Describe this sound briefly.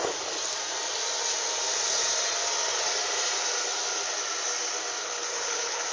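Claas self-propelled forage harvester chopping maize, with a tractor towing a silage trailer alongside.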